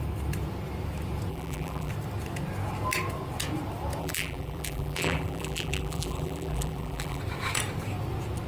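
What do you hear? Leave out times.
A small metal pry tool working at a plastic toy's shell: scattered sharp clicks and light knocks.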